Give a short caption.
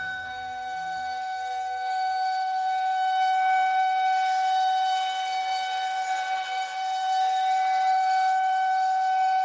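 Civil defense siren sounding one steady, unwavering tone: an attack warning of a possible nuclear strike.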